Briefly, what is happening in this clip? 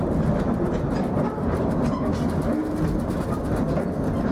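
Steam train running, with a steady rumble and clickety-clack of the wheels on the rails.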